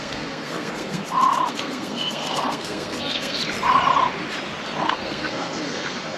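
Waterbird calling at a lake: about five short, harsh calls roughly a second apart, two of them louder, with a couple of higher small-bird chirps between them over a steady outdoor hiss.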